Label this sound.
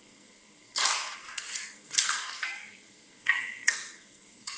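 plastic packaging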